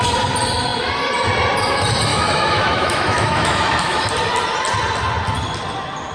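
Basketballs bouncing on a hardwood court in a large sports hall, short repeated knocks over the general din of play, with players' voices calling.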